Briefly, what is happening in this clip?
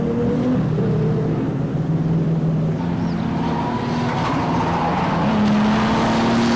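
JUN-tuned Toyota Supra's twin-turbo 2JZ straight-six, built to over 800 hp, revving hard on track.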